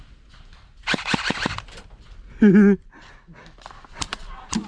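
Airsoft guns firing: a quick burst of sharp shots a little over a second in, and single cracks near the end. Just before the middle comes a brief, loud, wavering voice-like call, the loudest sound here.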